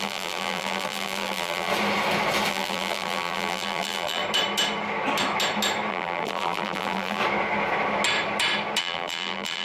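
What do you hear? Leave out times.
An electric welding arc crackling and hissing as a bead is run on a steel anvil.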